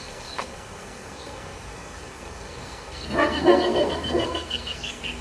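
An animal calling: quiet at first, then from about halfway through a pitched call that breaks into a high note pulsing rapidly, several times a second.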